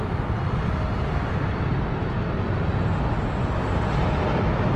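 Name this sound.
traffic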